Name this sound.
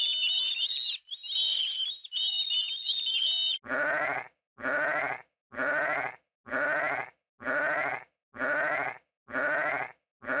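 sheep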